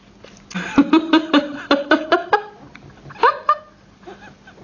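A woman laughing: a quick run of short, pitched ha-ha pulses starting about a second in, then a brief laugh again at about three and a half seconds.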